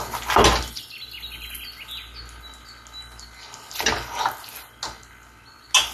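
Kitchen utensils knocking against cookware: a loud knock with a short ring about half a second in, a cluster of knocks around four seconds, and a sharp knock near the end, with a run of faint high chirping tones in between.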